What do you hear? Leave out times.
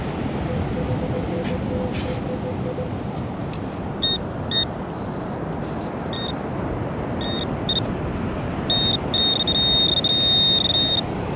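Handheld metal-detecting pinpointer beeping in a high tone.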